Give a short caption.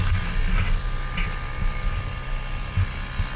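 Small outboard motor running steadily on an inflatable boat under way, with water rushing past and a low rumble with occasional thumps underneath.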